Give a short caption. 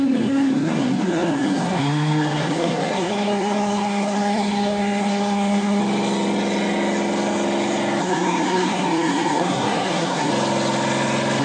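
Mud truck engines running hard at high revs while the trucks churn through a deep mud pit.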